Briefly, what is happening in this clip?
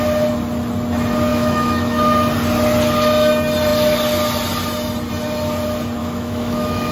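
Anderson Selexx 510 CNC router's 12 HP HSK spindle routing parts out of a sheet.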